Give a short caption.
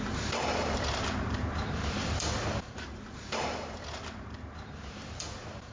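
Hands working wires into the terminals of a plastic modular breaker panel.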